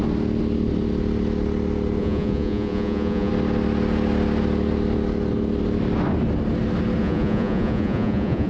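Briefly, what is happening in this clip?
Yamaha Tenere 700's 689 cc parallel-twin engine running steadily at highway cruising speed, with wind rushing over the microphone.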